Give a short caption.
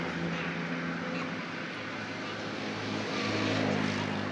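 Motorcycle engine idling steadily.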